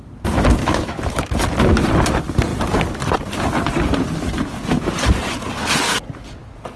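A fabric barbecue cover being dragged off the grill: continuous rustling and crackling with many small scrapes, starting about half a second in and stopping abruptly near the end.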